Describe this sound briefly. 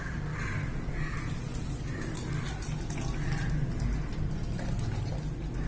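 Warm jaggery syrup pouring from a pan through a fine mesh strainer into a steel vessel: a faint, steady trickle of liquid.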